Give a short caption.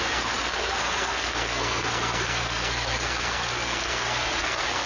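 Shallow river running over rocks and riffles: a steady rush of flowing water.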